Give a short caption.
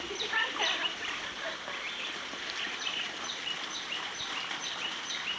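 Birds calling.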